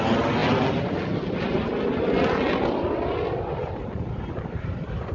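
Jet fighter flying past with a loud roar, its pitch shifting as it goes by and the sound fading over the last couple of seconds.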